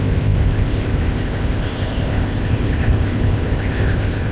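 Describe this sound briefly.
Road traffic: a steady low rumble of vehicles running and passing along a busy city street.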